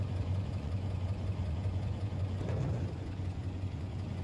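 Mercedes truck diesel engine idling steadily with a low, even drone. A brief louder sound stands out about three seconds in.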